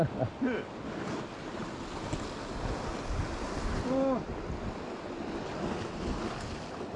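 Sea surf washing against the shore rocks, with wind blowing on the microphone.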